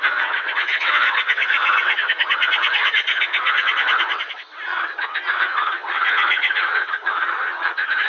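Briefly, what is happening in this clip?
A chorus of many edible frogs calling at once: a dense, continuous mass of fast-pulsed croaking.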